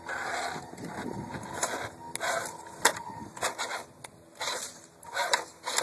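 Venom RC rock crawler's electric motor and gears whining in short spurts as it crawls over boulders. Sharp clicks and scrapes of the tyres and chassis on the rock come in between, the loudest about three seconds in.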